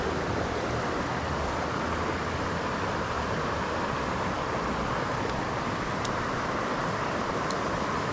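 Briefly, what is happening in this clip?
Steady rush of a shallow river running over stones.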